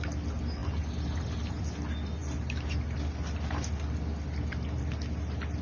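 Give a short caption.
A magpie bathing in a shallow birdbath: water pouring and splashing off its feathers, with scattered small splashes and taps, over a steady low hum.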